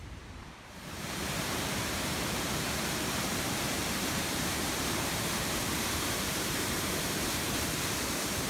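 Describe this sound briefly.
Waterfall rushing.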